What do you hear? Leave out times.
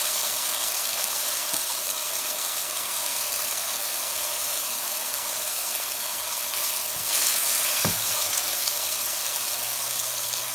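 Chopped onions and garlic sizzling steadily in hot oil in a metal pan, stirred with a spatula that knocks against the pan a few times.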